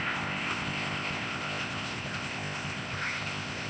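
The small stationary engine of a water-well drilling rig running steadily at a constant speed, a low, even engine note with a noisy mechanical clatter over it.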